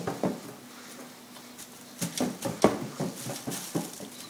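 A baby's short excited laughs and squeals, with light taps and rustles as a rubber balloon is batted about. The taps come in a quick run about two seconds in and again near the end.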